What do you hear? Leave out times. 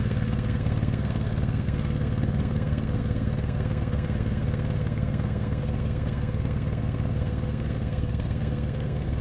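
Yanmar YC950 walk-behind tiller's engine running steadily under load as it churns through a flooded rice paddy, slowly fading as it moves away.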